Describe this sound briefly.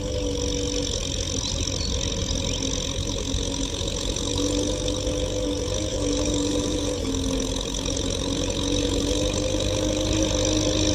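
Kubota tractor's diesel engine running steadily under load while pulling a plough, growing louder as the tractor comes closer.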